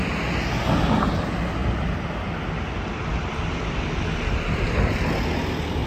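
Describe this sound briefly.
Outdoor street traffic noise: a car driving along the road, its engine and tyres a fairly steady hum.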